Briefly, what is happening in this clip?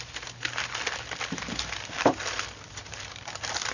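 Packing paper crinkling and rustling as it is unfolded and pulled open by hand, with a couple of louder crackles.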